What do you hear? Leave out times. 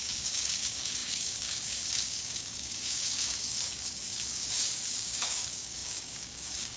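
Steak sizzling steadily on a flat steel teppanyaki griddle, a high frying hiss.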